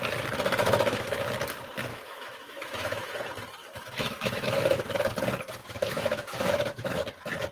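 Electric kitchen mixer running as it beats gingerbread dough ingredients (brown sugar, molasses and spices). The steady motor tone wavers in loudness.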